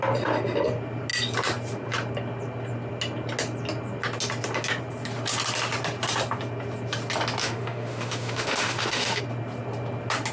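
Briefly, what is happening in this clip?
Kitchen handling sounds: scattered light clicks and knocks of dishes and utensils over a steady low hum.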